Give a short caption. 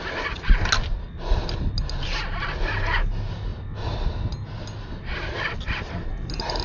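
Heavy, repeated breathing of an angler straining against a big fish on rod and reel, with a low wind rumble on the microphone.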